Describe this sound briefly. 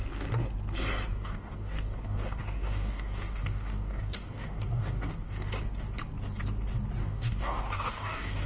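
Close-up biting and chewing of ears of corn, one yellow and one white, with many small crisp clicks and crunches as kernels are bitten off the cob. A steady low hum lies underneath.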